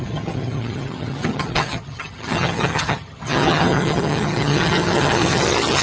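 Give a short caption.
Airliner evacuation slide deploying.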